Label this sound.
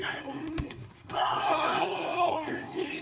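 shouting players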